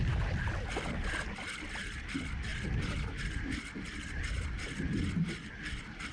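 Fishing reel being cranked steadily during a lure retrieve, a rhythmic whir of about three turns a second, over the low rumble of the boat.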